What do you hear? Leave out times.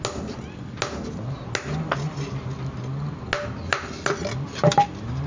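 Hand hammer striking a red-hot steel knife blade on a steel anvil stake.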